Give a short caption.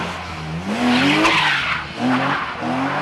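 BMW Z3 roadster pulling away with wheelspin.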